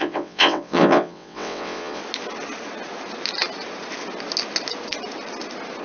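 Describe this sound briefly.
A drill boring holes through a plastic canister cap in a few short bursts.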